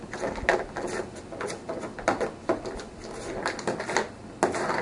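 Irregular plastic clicks and knocks from a ring-shaped cat toy as a cat paws at it, about a dozen over a few seconds, with a louder knock near the end.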